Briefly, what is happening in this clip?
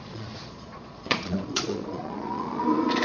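Wood lathe starting up: a knock.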